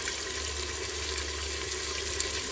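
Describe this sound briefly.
Steady sizzle of marinated mutton and onions frying in a pressure cooker, with a low steady hum underneath.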